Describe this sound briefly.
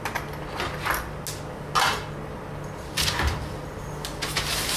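Drawing tools handled on a paper-covered workbench: irregular clicks, taps and light scrapes as a compass, a steel ruler and a pencil are set down, picked up and laid on the paper.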